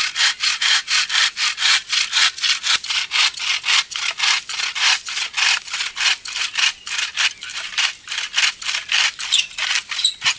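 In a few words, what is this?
saw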